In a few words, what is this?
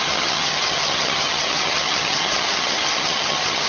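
cicada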